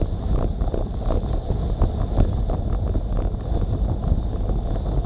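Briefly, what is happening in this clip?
Wind buffeting the microphone of a bike-mounted action camera in a fast-moving group of road cyclists, a steady low rumble with constant small thumps, mixed with road-bike tyres hissing on wet asphalt. A faint steady high tone sits underneath.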